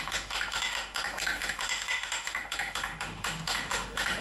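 A fork whisking eggs in a ceramic bowl, clinking against the bowl in quick, regular taps, several a second.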